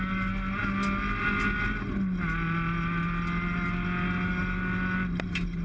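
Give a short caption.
Rally car engine heard from inside the cabin, driven hard on a stage.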